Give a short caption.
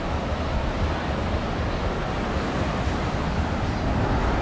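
Surf washing steadily onto a beach, with wind rumbling on the microphone.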